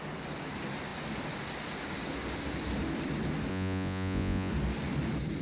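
Heavy rain downpour, a loud steady hiss that cuts in suddenly just after the start and fades out near the end.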